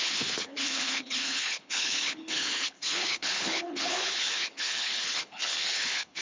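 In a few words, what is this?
spray paint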